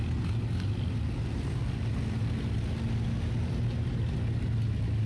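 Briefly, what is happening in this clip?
Lifted off-road truck's engine running steadily at low revs while rock crawling.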